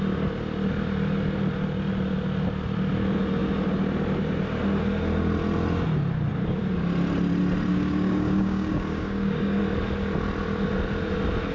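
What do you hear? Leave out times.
Motorcycle engine running under way, heard from the rider's seat.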